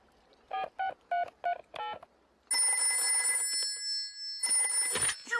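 A phone number being dialled as a quick run of about six short beeps, then a telephone bell ringing loudly in two bursts until it is answered.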